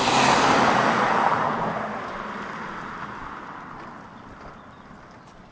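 A car driving past: engine and tyre noise loudest in the first second or two, then fading away over several seconds.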